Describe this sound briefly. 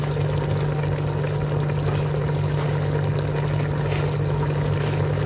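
Fish pieces simmering in a tomato and yogurt sauce in a pot, bubbling and sizzling steadily with many small crackles. A steady low hum runs underneath.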